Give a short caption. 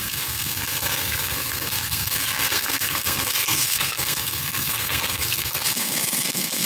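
Cubes of food frying in oil in a small square pan, a steady sizzle, with a few sharp clicks of chopsticks against the pan as the pieces are turned over.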